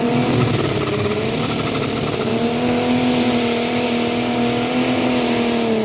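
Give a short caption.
Super Stock pulling tractor's turbocharged diesel engine running flat out under load as it drags the weight sled.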